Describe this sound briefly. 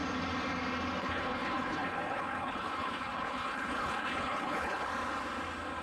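Bombardier Dash 8 Q400 turboprop climbing out after takeoff and passing overhead: a propeller drone made of many even tones.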